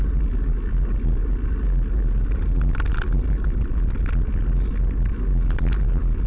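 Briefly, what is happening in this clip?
Heavy wind buffeting on the camera's microphone while riding a bicycle along a gravel path, a loud low rumble.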